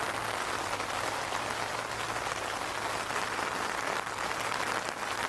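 Rain pattering steadily on a tent's flysheet, heard from inside the tent as a dense, even patter.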